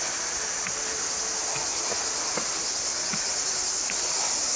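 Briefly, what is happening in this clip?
Steady high-pitched chirring of insects.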